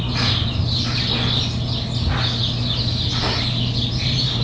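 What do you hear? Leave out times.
House sparrows chirping in a steady, continuous chatter, with scattered short clicks.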